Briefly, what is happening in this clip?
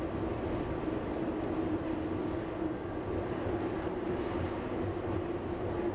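PATCO subway train heard from inside the car, running at speed with a steady rumble and a steady whine.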